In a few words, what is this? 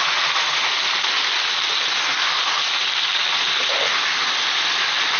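frying food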